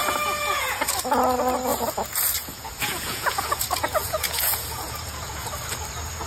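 Chickens clucking, with one held call about a second in, followed by scattered short clucks.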